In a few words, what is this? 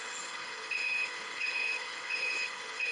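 reversing beeper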